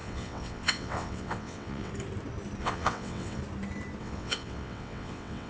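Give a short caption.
Metal fork clinking and scraping against a ceramic plate while mixing minced pork with diced carrot and garlic: about ten sharp, irregular clinks.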